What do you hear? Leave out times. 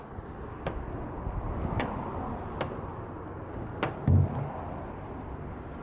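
A car wash foam brush scrubbing a foamed car body, with scattered light clicks and one dull thump late on.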